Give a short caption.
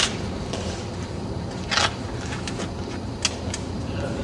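An Eton Fives rally: the hard ball is struck by gloved hands and smacks off the concrete court walls, a series of irregularly spaced sharp hits with shoes scuffing between them.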